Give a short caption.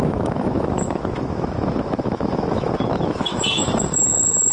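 Steady rumble of a moving road vehicle, engine, tyres and wind noise heard from on board. Two short high-pitched tones cut through.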